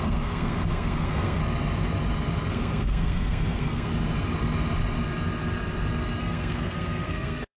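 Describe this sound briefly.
Small bathroom extractor fan running with a steady whirring hum, its outside cowl pinched by a too-small hole in the van wall and not opening.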